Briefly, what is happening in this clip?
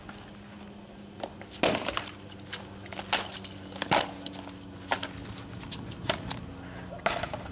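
Hockey stick striking shin guards and a baseball helmet.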